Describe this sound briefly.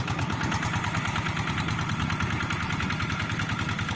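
Kubota RD85 single-cylinder diesel engine of a two-wheel hand tractor running steadily under load while harrowing a flooded rice paddy, its rapid firing pulses even throughout.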